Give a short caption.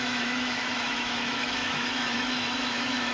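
Vitamix countertop blender running at a steady speed: an even whir with a constant low hum under it.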